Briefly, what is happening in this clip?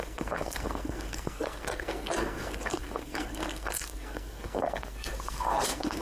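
Close-miked eating of a soft pastry: chewing and biting, with irregular crunches and wet mouth clicks.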